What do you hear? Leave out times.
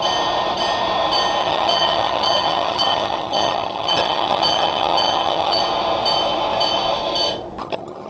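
HO-scale model trains running on the layout track.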